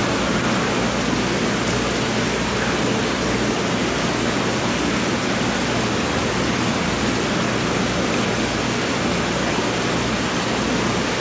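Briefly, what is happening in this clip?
Steady rushing water noise of an aquarium tank's circulation and aeration, with a low steady hum underneath.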